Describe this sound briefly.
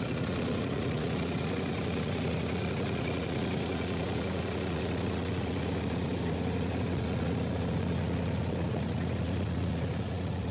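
Heavy engine running steadily at an even speed, a low hum with overtones.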